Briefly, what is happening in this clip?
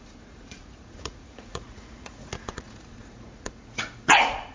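Bulldog puppy barking in short, scattered barks.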